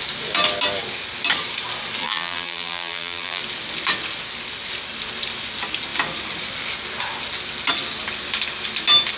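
Chicken nuggets sizzling in shallow oil in a frying pan, a steady hiss. A spatula turning them gives a dozen or so sharp clicks and taps against the pan at irregular moments.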